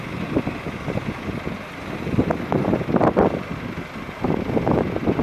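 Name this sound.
heavy machinery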